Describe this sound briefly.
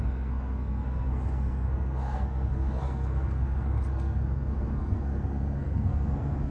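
Car cabin noise while driving: low engine hum and steady tyre and road rumble.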